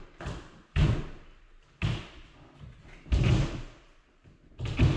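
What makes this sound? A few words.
drywall demolition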